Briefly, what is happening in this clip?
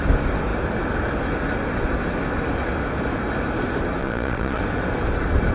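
Steady mechanical rumble and rattle of a bucket-wheel reclaimer and its conveyor working an iron ore stockpile.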